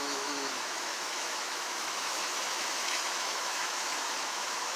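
Steady rain falling, an even hiss without breaks.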